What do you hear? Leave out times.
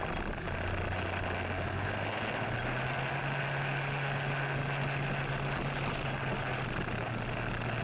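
Motor scooter engine running while riding.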